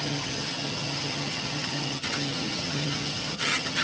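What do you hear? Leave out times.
Steady hum and hiss of aquarium pumps and filtration running.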